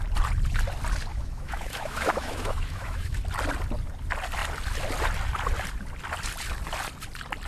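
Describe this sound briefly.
Irregular splashing and sloshing of shallow muddy water as a person wades through it and gropes in the mud with his hands.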